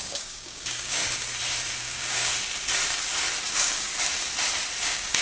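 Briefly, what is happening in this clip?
Ground sausage sizzling as it fries in a hot, oiled cast iron skillet, with a utensil stirring and breaking up the meat.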